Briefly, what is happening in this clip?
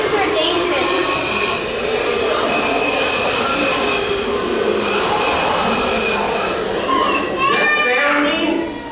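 A room full of children talking and calling out over one another.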